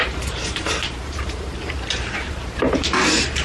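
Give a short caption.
Crab and shrimp shells being cracked and peeled by hand.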